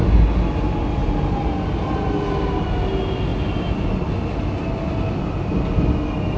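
Inside the carriage of a moving X'Trapolis electric train: a steady rumble of wheels on rail with the electric traction motors whining, the whine slowly falling in pitch as the train slows, then starting again from a higher pitch near the end.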